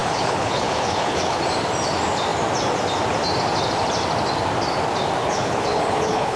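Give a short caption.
Woodland ambience.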